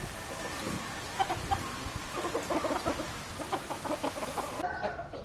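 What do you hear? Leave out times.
Bantam chickens clucking in short calls.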